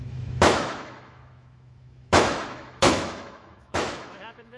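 Handgun shots at an indoor range, each sharp crack followed by a long echoing tail. The first comes about half a second in, then three more spaced out over the next few seconds, and a quick pair near the end.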